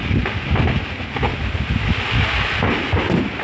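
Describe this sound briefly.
Aerial fireworks display: a rapid, continuous barrage of firework shells bursting with sharp bangs.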